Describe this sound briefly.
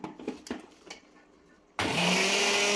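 A few knocks and clatters of kitchen containers.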